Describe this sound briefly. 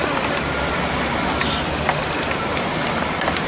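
Steady, high-pitched chirring of insects, unbroken throughout.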